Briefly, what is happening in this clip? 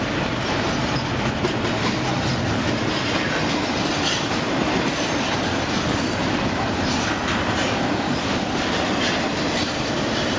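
Double-stack container well cars of a Union Pacific intermodal freight train rolling past on the near track: a steady rumble of wheels on rail with a running clickety-clack.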